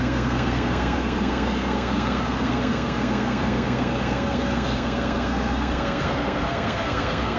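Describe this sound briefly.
Caterpillar mini excavator's diesel engine running just after start-up as the machine tracks out of the garage.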